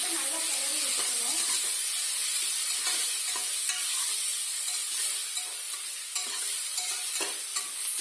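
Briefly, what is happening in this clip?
Mint and coriander leaves sizzling in hot oil and ghee in a steel pressure cooker.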